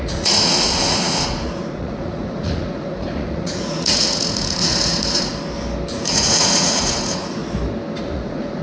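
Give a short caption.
Arc welding on a steel frame.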